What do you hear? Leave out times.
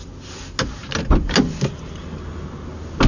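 Small clicks and knocks of objects being handled inside a parked car's cabin.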